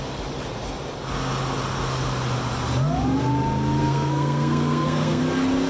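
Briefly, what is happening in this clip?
Callaway-supercharged V8 of a GMC Yukon Denali making a wide-open-throttle pull on a chassis dyno.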